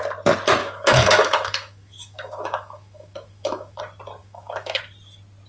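A boxer dog chewing and pawing at a toy, which crunches and crackles in irregular bursts. The bursts are loudest and densest in the first two seconds, then come as shorter scattered crackles.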